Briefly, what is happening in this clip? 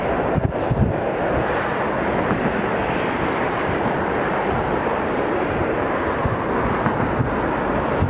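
Boeing 787-9's GEnx-1B turbofans on final approach: steady distant jet noise, with wind buffeting the microphone.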